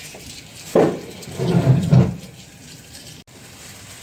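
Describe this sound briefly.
A few loud knocks and thumps.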